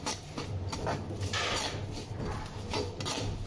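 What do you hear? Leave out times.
Metal spoon scraping and stirring seeds and chopped nuts in ghee around a metal pan. A run of short rasping strokes.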